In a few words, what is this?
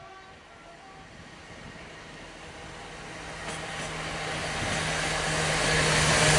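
locomotive horn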